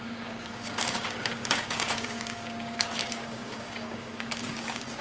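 Plastic model-kit sprues being handled and slipped into a plastic bag: faint rustling with scattered light clicks of plastic, over a steady low hum.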